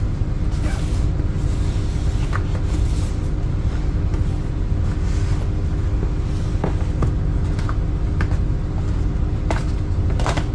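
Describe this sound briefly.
Cardboard product boxes being handled, slid and set down on a table: scattered taps and knocks.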